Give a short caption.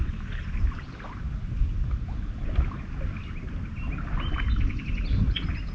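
Kayak paddling in shallow water.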